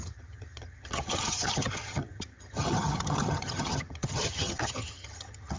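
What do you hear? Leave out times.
Makeup packaging (compacts, jars and cases) being handled: scattered sharp clicks and taps as lids and cases are touched, tapped and set down on the table.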